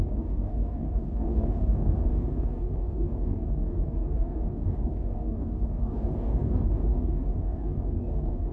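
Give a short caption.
Steady low rumble of a car driving along a paved road, engine and tyre noise.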